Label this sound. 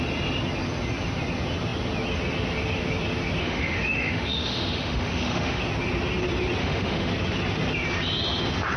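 ambience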